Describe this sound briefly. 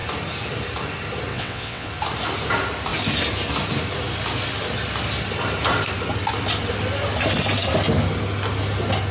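Automatic counting and packing machine with three vibratory bowl feeders running: a steady low hum under a constant metallic clinking rattle of screws and plastic anchors.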